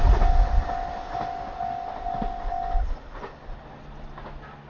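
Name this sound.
level crossing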